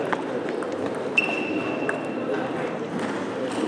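Table tennis ball being hit and bouncing during a rally, a few sharp clicks of ball on bat and table, over the murmur of voices in a sports hall. The loudest is a sharp knock about one and a half seconds in, followed by a clear ringing ping that lasts about a second.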